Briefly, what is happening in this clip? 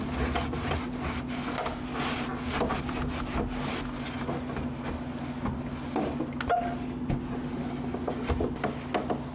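Hand-cleaning plastic refrigerator door bins: wiping and rubbing, with many scattered knocks and clicks of plastic, over a steady low hum.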